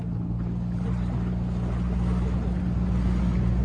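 A motorboat's outboard engine opening up at the start and then running steadily under way, with water rushing along the hull and wind on the microphone.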